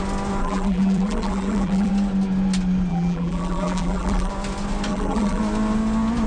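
Peugeot 106 S16 rally car's 1.6-litre four-cylinder engine held at high revs, heard from inside the cabin. The pitch sags slightly in the middle and climbs again near the end, with a few short sharp knocks over it.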